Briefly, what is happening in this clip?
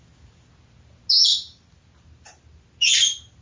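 Senegal parrots giving short, shrill squawks.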